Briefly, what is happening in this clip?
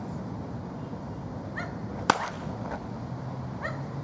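Baseball bat hitting balls in batting practice.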